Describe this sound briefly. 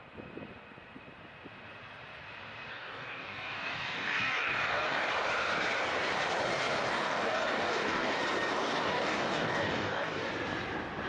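Boeing jet airliner taking off at full power.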